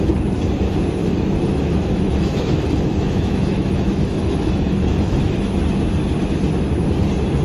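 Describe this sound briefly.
Inside a New York City Subway 2 train car running between stations on elevated track: the steady rumble of the wheels on the rails, with a low hum underneath.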